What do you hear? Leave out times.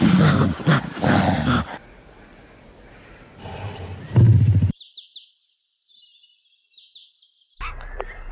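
A string of different animal calls spliced one after another. It opens with loud, low grunting calls.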